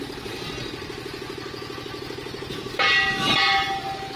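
An engine idling steadily with an even low pulse. About three seconds in, a sudden loud bell-like ring cuts in and fades out over about a second and a half.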